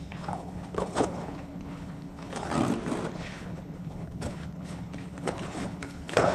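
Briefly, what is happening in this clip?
Cardboard boxes being opened and handled: flaps and packing rustling and scraping, with a few sharp knocks.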